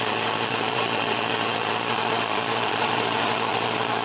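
Steady whir of a small bench smoke eater (fume extractor) fan, with a constant low electric hum under it.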